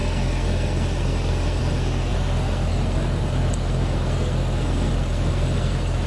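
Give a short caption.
An engine idling steadily: a low, even hum that does not change.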